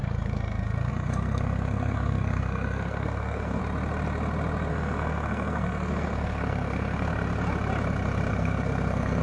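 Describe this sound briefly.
Swaraj 744 XT tractor's three-cylinder diesel engine running steadily under load while it pulls a trolley loaded with stones over rough field ground.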